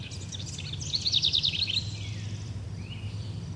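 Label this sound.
bird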